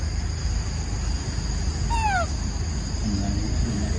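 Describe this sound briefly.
Outdoor ambience with a steady high-pitched whine over a low rumble.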